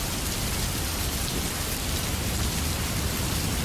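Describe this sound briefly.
Steady heavy rainfall, an even hiss of rain on surfaces.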